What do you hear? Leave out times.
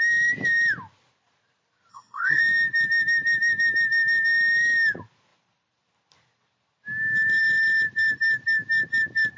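Snakehead-fish calling whistle, played as an MP3 lure sound.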